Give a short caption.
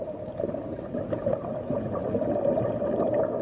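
Steady underwater gurgling and rushing of water, with no distinct calls.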